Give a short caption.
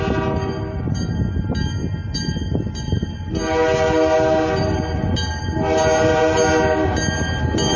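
Locomotive air horn blowing four long blasts for the grade crossing as the freight train approaches.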